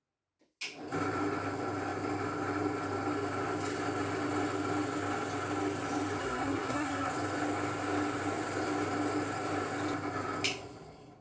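Bench drill press with a wheel in its chuck: switched on with a click about half a second in, its motor runs with a steady hum, then it is switched off with a click near the end and winds down.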